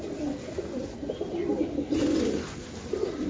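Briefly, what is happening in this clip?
A flock of domestic pigeons cooing, many low coos overlapping one another, with a few short sharp clicks late on.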